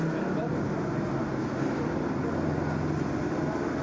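Many people talking at once in a crowded room, a continuous babble, over a steady low hum.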